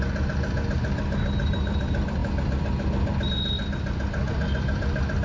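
A motor running steadily with a low hum and a regular pulse while petrol is pumped into a motorcycle's fuel tank.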